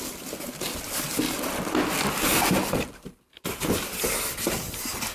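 Rustling and scraping of packaging being handled: polystyrene packing, plastic wrapping and cardboard moved about inside a box, with a sharp knock about two seconds in.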